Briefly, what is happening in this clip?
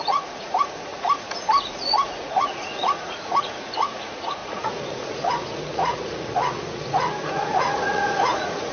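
White-breasted waterhen calling.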